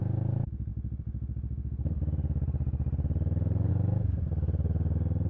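Motorcycle engine running as the bike is ridden. Its note drops sharply just under a second in, then rises gradually, with a brief dip a little past the middle.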